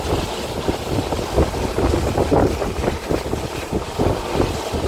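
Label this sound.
wind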